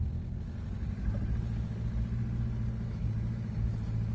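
A vehicle's engine running steadily, heard as an even low hum as the vehicle moves slowly along.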